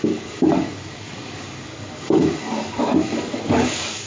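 A few scattered pops from the last popcorn kernels in a covered pan, muffled under a glass lid, about five spread over the seconds: the popping has nearly stopped and the batch is done.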